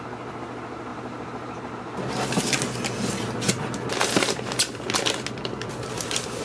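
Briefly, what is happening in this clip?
Plastic packaging crinkling and rustling as a frozen-food delivery is unpacked, over a steady low hum.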